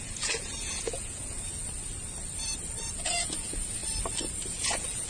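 Wooden paddle knocking lightly against the hull of a wooden canoe while paddling: a few separate sharp knocks, two near the start and three near the end, over a faint steady high hiss.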